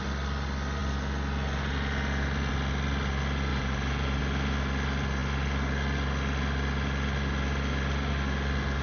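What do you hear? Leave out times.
Kioti compact tractor's diesel engine running at a steady speed as the tractor drives along, heard from the operator's seat.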